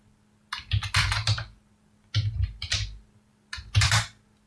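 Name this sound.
computer keyboard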